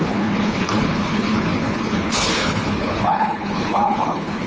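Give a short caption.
Kawasaki R188 subway train braking to a stop.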